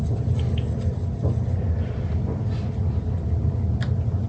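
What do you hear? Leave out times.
PVC primer can shaken with its dauber inside.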